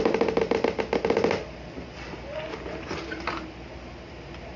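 A rapid burst of sharp pops, about ten a second, like automatic gunfire, stopping abruptly after about a second and a half. Faint rustling and light taps of a cardboard box being opened follow.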